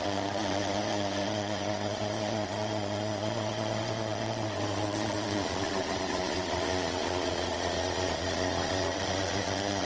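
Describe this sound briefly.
80cc motorised bicycle engine running steadily under way.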